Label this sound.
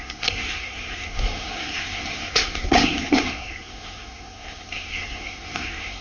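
outdoor ambience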